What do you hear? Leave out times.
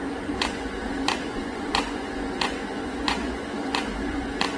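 TIG welding a steel exhaust pipe: a steady electrical hum from the welding arc.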